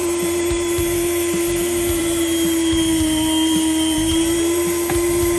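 Electric deli meat slicer running with a steady motor hum and blade whir while a cooked beef roast is pushed through the blade. The hum's pitch sags slightly about halfway through, with a few faint ticks.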